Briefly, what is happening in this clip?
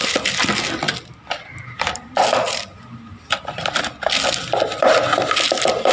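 Plastic wrapping crinkling and rustling in irregular bursts as hard plastic food-storage containers are unwrapped and handled, with occasional knocks of the containers being set down.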